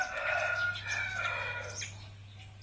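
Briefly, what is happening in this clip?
A rooster crowing.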